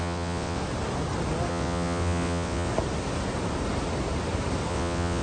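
Steady rushing of churning whitewater pouring out below a dam into the river.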